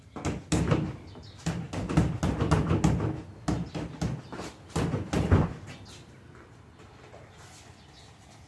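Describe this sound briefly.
Boxing gloves punching a free-standing heavy bag: fast flurries of thuds in about five combinations, with short pauses between them.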